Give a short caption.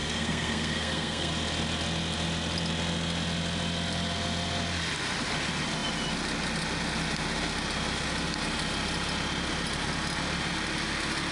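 A small vehicle's engine running as it drives along a wet road in rain, heard from inside the cab.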